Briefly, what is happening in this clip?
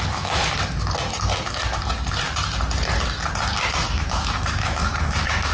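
Himalayan marmot biting and chewing raw red cabbage.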